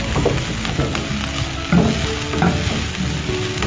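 Chopped onion and garlic sizzling in oil in a wok while a spatula stirs and scrapes them around, with a few sharp knocks of the spatula against the pan.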